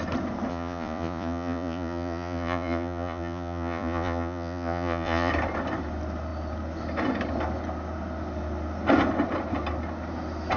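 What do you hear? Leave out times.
Tata Hitachi 220 excavator's diesel engine running steadily while it digs, with repeated bursts of clattering and scraping as the bucket breaks into rocky soil and stones.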